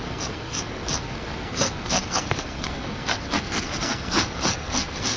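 Pencil scratching on paper in a run of short, quick, faint strokes as curved lines are sketched.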